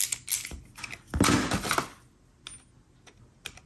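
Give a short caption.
Small socket ratchet clicking in short, irregular runs as an 8 mm socket tightens a lock nut onto a bearing bolt, with scattered light knocks of metal parts being handled.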